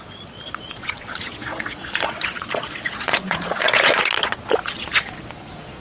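Water sloshing and trickling as hands stir a metal basin full of river snails, with short clicks of shells knocking together. About three and a half seconds in, a louder splash of water pours into the basin.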